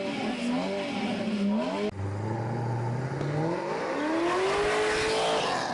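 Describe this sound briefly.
Supercar engines revving hard, the pitch climbing and falling again and again, with abrupt changes where separate clips are cut together.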